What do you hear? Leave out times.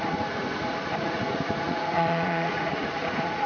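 3040T CNC router engraving aluminium with a 90° engraving bit, its spindle running at about 10,000 rpm.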